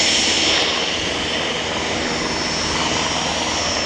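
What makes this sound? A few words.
aircraft engine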